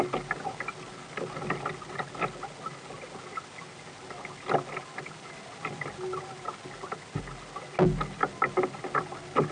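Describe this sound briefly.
Small wind-driven waves lapping and slapping against a kayak's hull, in irregular little splashes and ticks.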